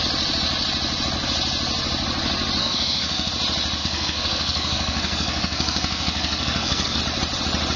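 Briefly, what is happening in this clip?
Stationary single-cylinder diesel engine running steadily, belt-driving a circular saw blade.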